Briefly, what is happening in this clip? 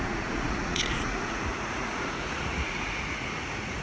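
Sea surf.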